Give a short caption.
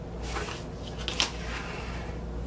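Corrugated cardboard record mailer being opened by hand.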